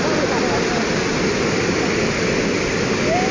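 Muddy floodwater rushing and churning through a breach in an earthen river embankment, a steady, loud rush of water with no let-up.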